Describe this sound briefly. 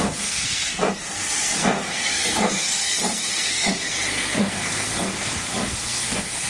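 Double-headed steam locomotives starting a train.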